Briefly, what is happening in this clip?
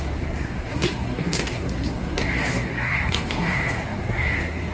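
Fingers mixing rice on a plate and soft eating sounds, with small clicks.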